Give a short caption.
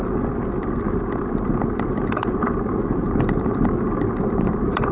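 Steady wind and rolling noise from a bicycle moving along an asphalt path, with scattered light clicks and knocks.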